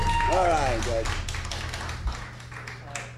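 A held note from the band rings out and stops about half a second in, a voice briefly calls out, then scattered clapping from a small audience over a steady low amplifier hum.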